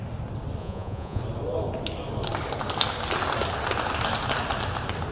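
One sharp click near the start, then scattered audience clapping building from about two and a half seconds in.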